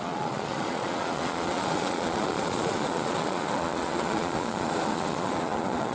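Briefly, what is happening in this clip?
Surf breaking and washing in the sea inlet, with wind on the microphone.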